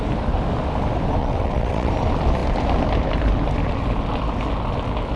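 Steady road and wind noise from a fixed-gear bicycle riding along a city street: an even rumble with wind on the microphone.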